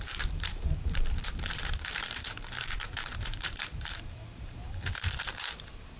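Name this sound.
puzzle cube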